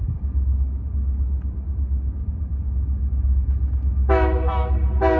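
Diesel locomotive air horn sounding two short blasts about a second apart, near the end, over a low steady rumble as the train approaches the crossing.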